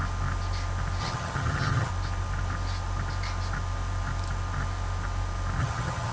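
Room tone: a steady low hum and a faint thin whine, with scattered faint ticks.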